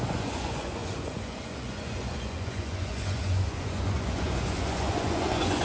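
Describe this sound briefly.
A freight train of autorack cars and double-stacked intermodal container cars rolling past close by, a steady rumble of steel wheels on the rails.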